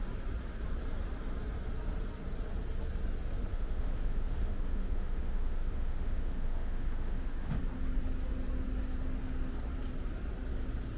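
City street ambience with a steady low traffic rumble. About two-thirds of the way in, a steady droning tone joins it.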